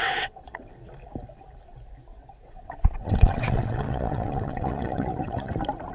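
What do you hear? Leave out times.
Scuba diver breathing underwater through a regulator.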